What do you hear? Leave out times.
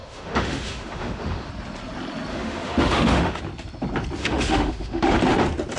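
Knocks, clunks and scraping as a walk-behind lawn mower is handled in and beside the open rear of a cargo van.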